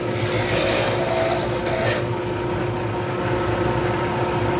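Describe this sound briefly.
Wood lathe motor humming steadily while sandpaper is held against the spinning wooden pen blank, making a continuous rubbing rasp that swells and eases in places.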